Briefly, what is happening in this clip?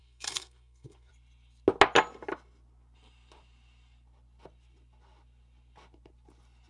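Steel hand tools handled on a wooden workbench.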